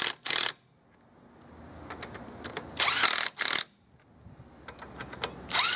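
Mondis 24-volt 1/2-inch cordless impact driver hammering on a car's wheel nuts. It goes three times, about three seconds apart, each a short rattling burst followed at once by a brief second burst.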